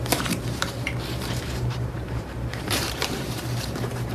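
Crinkling and rustling of a chocolate bar's wrapper as pieces of the bar are handled, in scattered short bursts of clicks, over a low steady hum.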